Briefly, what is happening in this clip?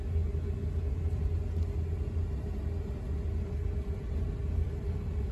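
Moving car heard from inside the cabin: a steady low rumble of road and engine noise, with a faint steady hum above it.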